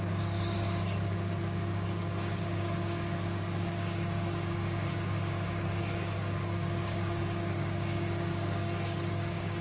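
IFB 30FRC2 microwave oven running with a steady low electrical hum. Near the end the hum cuts off as the timer runs out, and the oven gives several short, high beeps to signal the cycle is done.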